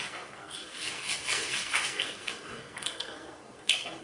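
Close-miked chewing and mouth sounds while eating French fries: many small, irregular wet crackles and smacks, with one sharper click just before the end.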